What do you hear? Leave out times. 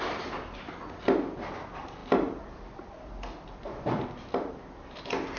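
Cardboard box being handled and its top flap pried open by hand: a series of sharp, irregular taps and scuffs of cardboard.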